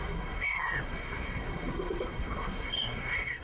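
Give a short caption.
Ducks calling with short, scattered quacks over steady low background noise.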